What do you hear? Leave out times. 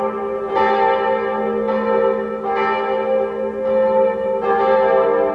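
Church bells ringing: several bells of different pitch struck one after another in quick succession, each ringing on so that their tones overlap.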